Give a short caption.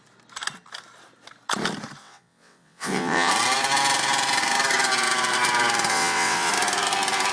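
Cold start of a 1/5-scale RC truck's OBR 30.5cc gas two-stroke engine.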